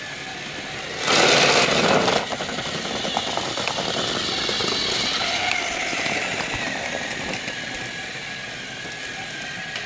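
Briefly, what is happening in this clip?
Battery-powered TrackMaster motorized toy train running on plastic track, its small electric motor whining, the pitch drifting slowly down.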